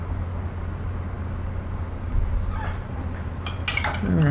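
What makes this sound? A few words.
painting tools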